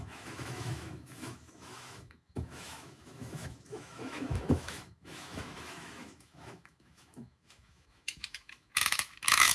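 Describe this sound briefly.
Packaging being opened and handled by hand: irregular rustling, scraping and light knocks of plastic and cardboard.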